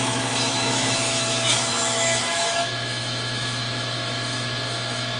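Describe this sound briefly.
Table saw with its blade tilted 5 degrees ripping a bevel in maple.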